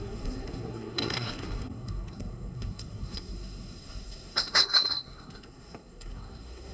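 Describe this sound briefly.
Car cabin noise while driving slowly.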